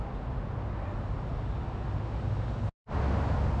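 Steady low rumble of road traffic, broken by a brief gap of silence about three seconds in.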